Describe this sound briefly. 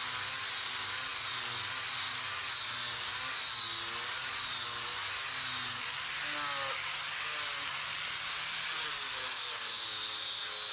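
Angle grinder with an abrasive disc grinding a steel knife blade, a steady harsh grinding hiss over the motor's whine.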